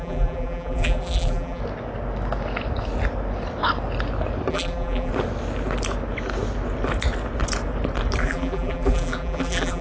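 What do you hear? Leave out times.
Close-miked eating: a person biting and chewing food, with many short, crisp crunches and mouth clicks throughout, over a steady low hum.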